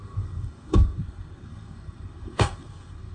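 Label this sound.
hand slap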